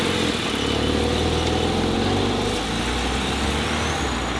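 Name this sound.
car engine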